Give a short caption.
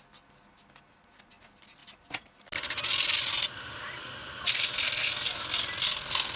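A shoe's sole edge being ground against a spinning sanding drum on a motor-driven spindle.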